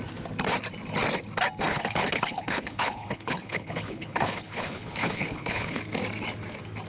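Metal garden rake scraping and crackling through dry leaves, twigs and dirt in quick, irregular strokes.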